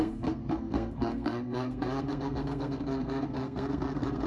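Ford Ranger pickup's engine held at high revs after climbing, running steadily with a rapid, regular pulsing.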